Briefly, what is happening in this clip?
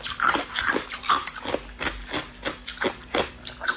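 Hard ice being bitten and chewed: a dense run of crunching cracks as chunks of white ice break between the teeth.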